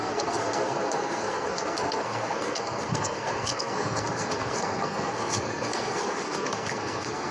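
A chocolate Labrador puppy lapping liquid from a small plastic bowl: quiet, irregular wet clicks of the tongue and mouth against the bowl.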